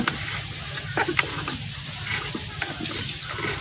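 Irregular small clicks and scratches of hands picking crumbled air-filter foam out of a motorcycle's plastic air cleaner box, over a steady low hum.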